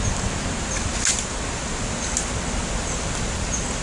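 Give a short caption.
Dry twigs snapping a few times, sharp single cracks over a faint steady hiss.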